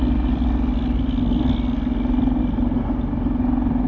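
Small motor pushing the kayak, running at a steady pitch, with a low rumble under it.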